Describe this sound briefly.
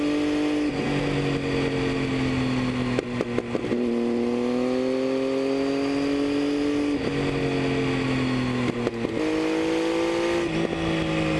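Triumph Tiger 800's inline three-cylinder engine through a Leo Vince aftermarket exhaust, running hard under way. Its note rises and falls through the bends and is broken by a few short gaps at gear changes.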